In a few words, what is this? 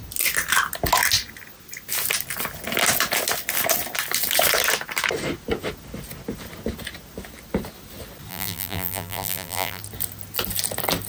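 food preparation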